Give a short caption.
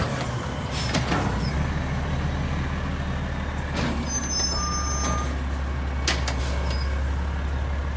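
Automated side-loader garbage truck collecting curbside carts: the diesel engine runs steadily under repeated knocks and bangs from the grabber arm and carts, with air brakes hissing.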